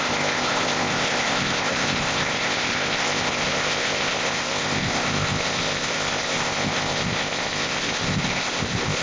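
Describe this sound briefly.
Horse-drawn reaper cutting standing wheat. Its ground-wheel-driven sickle-bar knife and gearing chatter loudly and steadily throughout.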